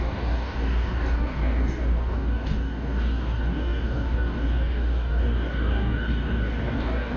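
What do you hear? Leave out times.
Electric commuter train pulling out of an underground station, heard inside the car: its traction motor whine climbs steadily in pitch as the train accelerates, over the constant rumble of the wheels.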